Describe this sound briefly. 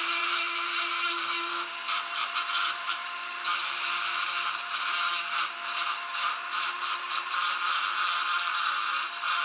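Dremel rotary tool running with a steady whine, its small bit grinding at the leg of a lead toy figure.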